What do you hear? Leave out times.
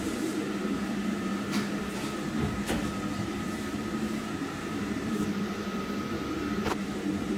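Steady electrical hum of a high-frequency PVC welding machine switched on and standing by, with a few sharp clicks.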